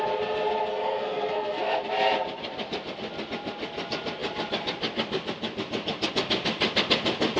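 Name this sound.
steam locomotive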